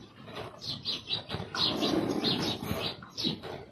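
Small birds chirping: a quick series of about a dozen short, high chirps, a few a second, over faint background noise.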